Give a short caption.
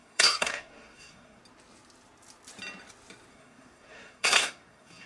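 Thin metal skewers clinking and scraping as chicken pieces are pushed off them onto a plate.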